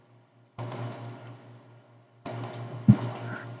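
A quiet room with a faint steady low hum. Two quick double clicks come about a second and a half apart, then a single low thump near the end.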